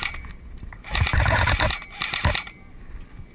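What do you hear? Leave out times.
Electric airsoft rifles firing: two sharp single cracks.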